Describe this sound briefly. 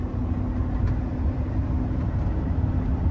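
Steady drone of the Winnebago Revel, a Mercedes Sprinter 4x4 diesel camper van, cruising at highway speed, heard inside the cab: a low engine and road rumble with a constant hum.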